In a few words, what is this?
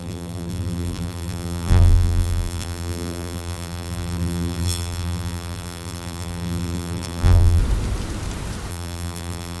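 thunderstorm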